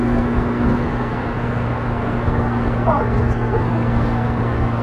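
Ariel Atom 3.5's supercharged 2.0-litre Honda four-cylinder engine cruising at steady revs, a constant drone mixed with wind and road noise in the open cockpit.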